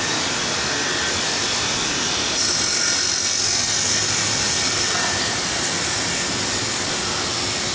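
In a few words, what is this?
background noise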